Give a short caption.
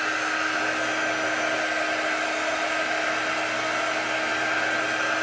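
Handheld craft heat gun running steadily, blowing hot air with a steady motor hum under the rush of air, warming freshly applied dark wax.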